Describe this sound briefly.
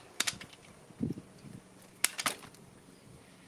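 Pliers and a screwdriver prying apart a CRT television's copper-wound deflection yoke. Irregular sharp clicks and snaps come from the plastic and metal parts as they are levered and pulled apart.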